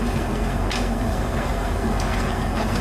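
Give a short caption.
Shrimp soup at a rolling boil in a pan, bubbling, with a ladle stirring through it and scattered small pops and clicks.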